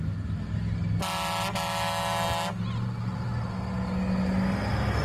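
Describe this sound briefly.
Truck air horns sounding in several blasts.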